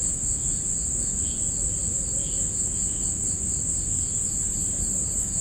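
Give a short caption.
Crickets trilling continuously: one steady, high-pitched, fast-pulsing chorus.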